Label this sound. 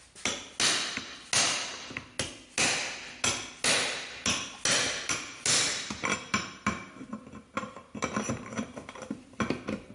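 hammer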